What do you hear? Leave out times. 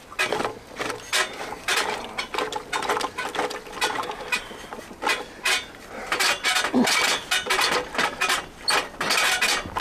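Irregular clicks, knocks and creaks of plastic irrigation pipe fittings being twisted and handled while a reducer joint is undone.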